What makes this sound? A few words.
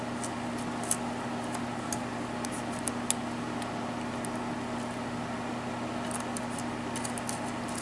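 lock pick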